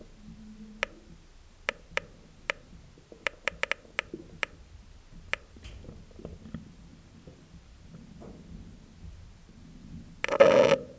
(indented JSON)
{
  "title": "Neufchâteau, Belgique - Abandoned slate quarry",
  "date": "2018-06-09 11:00:00",
  "description": "How to explain this sound ?! It's quite complicate.\nWe are in an underground slate quarry. It's a dead end tunnel.\nIn aim to extract the bad rocks, miners drill into the stone. They make a long drilling, diameter 3 cm, lenght 4 meters. At the end of the drilling, they put some explosive.\nHere, it's a drilling. As it was the end of the quarry (bankruptcy), they didn't explode the rocks. So, the long drilling remains, as this, since a century.\nInside the stone, there's a spring.\nWater is following a strange way inside the fracking.\nThis is the sound of the water inside the drilling.",
  "latitude": "49.84",
  "longitude": "5.41",
  "altitude": "414",
  "timezone": "Europe/Brussels"
}